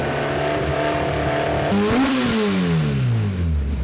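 Autocross Super Car's engine running steadily, then revved once about two seconds in: the pitch jumps up sharply and falls back over about a second and a half to a low idle.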